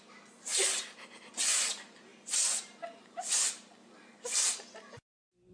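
A dog breathing heavily and noisily in a steady rhythm, about one breath a second, six in a row, then cutting off suddenly near the end.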